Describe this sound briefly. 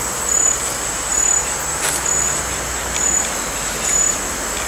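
Night insects.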